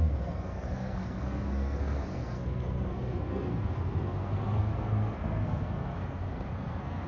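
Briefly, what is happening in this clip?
Vehicle engines idling with passing road traffic, a low steady rumble that swells and eases, with faint indistinct voices underneath.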